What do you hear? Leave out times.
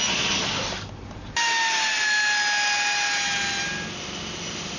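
Cordless drill drilling into plywood in several short runs, its motor whine sliding down in pitch each time the trigger is eased off.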